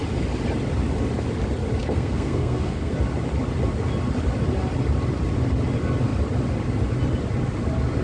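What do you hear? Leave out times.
Steady low rumble of metro station ambience while riding down a moving escalator, with no distinct events.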